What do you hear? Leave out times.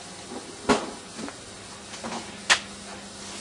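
Handling noise of a handheld camera carried on foot: scattered knocks and clicks over a steady low hum.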